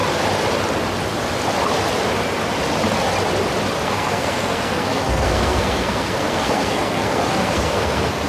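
Steady ambience of an indoor swimming pool hall: an even wash of water and room noise with no distinct events.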